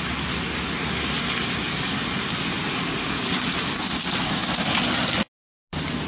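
Wind buffeting the microphone outdoors: a steady low rumble with a hiss above it, cut off twice by brief dropouts to silence, just after the start and about five and a half seconds in.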